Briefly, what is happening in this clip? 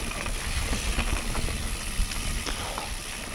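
Mondraker Raze mountain bike riding fast down a dirt trail: steady tyre and rolling rumble, with the frame and drivetrain rattling and knocking over bumps.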